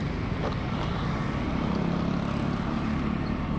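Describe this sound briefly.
Motorcycle engine running steadily while riding, heard from the rider's seat with heavy wind and road noise on the microphone.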